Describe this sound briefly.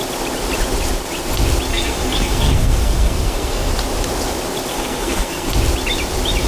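Outdoor nature ambience.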